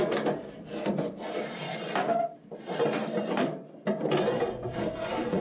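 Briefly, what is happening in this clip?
Rusty 3/4-inch steel pipe being pushed through the vise of a metal-cutting bandsaw, scraping against the steel in several uneven strokes.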